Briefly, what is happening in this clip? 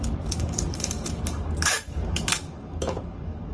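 Hands handling and opening a small white cardboard box.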